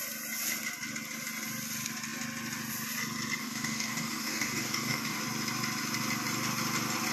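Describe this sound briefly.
Honda walk-behind paddy reaper's small engine running steadily while it cuts rice stalks.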